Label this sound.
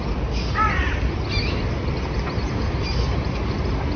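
bird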